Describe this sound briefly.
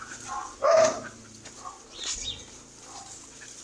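Dog barking in quick runs of several barks.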